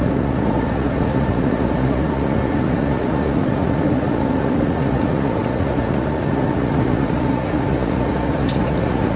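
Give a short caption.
Cabin noise of an Airbus A320neo climbing after take-off, its CFM LEAP-1A engines running steadily: an even rush of air and engine noise with a low hum and a higher steady tone running through it.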